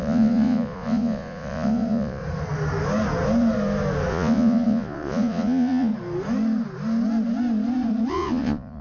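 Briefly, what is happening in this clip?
Five-inch FPV quadcopter's Emax RS2205 2300 kV motors and HQ 5x4x3 props whining in flight, heard close up from the quad's onboard camera, the pitch rising and falling with the throttle.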